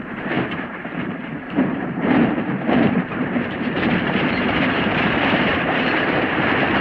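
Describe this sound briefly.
A team of horses galloping and a wagon rattling along at speed.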